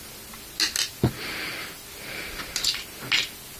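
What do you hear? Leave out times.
Thin craft wire being wound by hand around another wire: faint scattered clicks and ticks of the wire ends against each other and the fingers, with soft scratchy rustling between.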